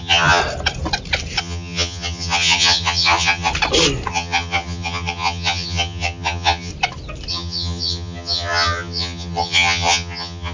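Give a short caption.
Chickens clucking as they feed, with many quick sharp clicks of pecking at the feed.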